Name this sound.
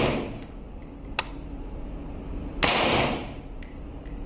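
suppressed rifle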